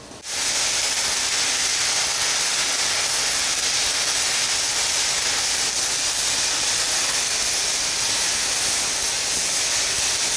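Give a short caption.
Stick (MMA) welding arc from a PATON VDI-250P inverter at 230 amps, burning a 5 mm Paton Elite electrode on steel plate: a steady crackling hiss.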